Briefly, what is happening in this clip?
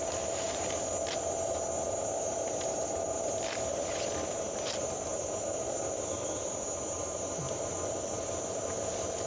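Rainforest insect chorus: a steady high-pitched buzz with a steady lower tone beneath it, plus a few sharp cracks of footsteps on twigs and leaf litter.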